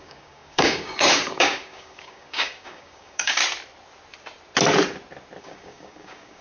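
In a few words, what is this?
hammer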